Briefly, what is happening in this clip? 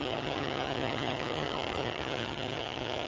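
Small creek cascading down rock ledges into pools: steady rushing, splashing water.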